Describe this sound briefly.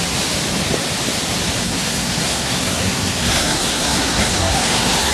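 Swollen waterfall in spate after heavy rain: a loud, steady rush of water.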